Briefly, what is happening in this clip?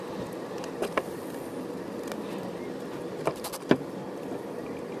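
Steady background hum with a faint steady tone, broken by a few sharp clicks.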